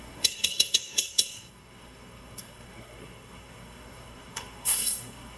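A metal spoon knocking against a stainless steel pressure-cooker pot: a quick run of about six sharp, ringing clinks about half a second in, then a short scraping noise near the end.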